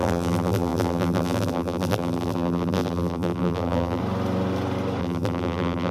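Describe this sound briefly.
Gasoline walk-behind push lawn mower running steadily at an even pitch while mowing.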